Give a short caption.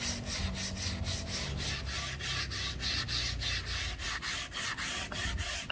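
Rosewood being sanded.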